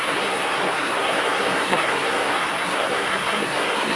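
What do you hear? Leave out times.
Shallow stream running over rocks, a steady rushing babble.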